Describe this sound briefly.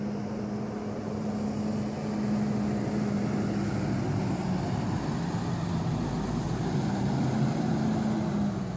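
IC CE school bus driving past, its engine note climbing and dropping back several times as it pulls along.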